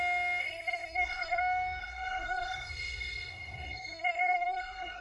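HalfPipe RC parkjet's electric motor and propeller whining at full throttle, a steady high-pitched tone that drops in pitch near the end as the throttle comes back.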